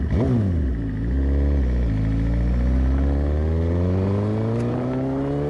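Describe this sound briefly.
Motorcycle engine idling steadily.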